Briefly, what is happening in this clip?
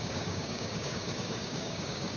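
Shay geared steam locomotives coupled together moving off: a steady rush of steam hiss and running-gear noise that fades as they pull away.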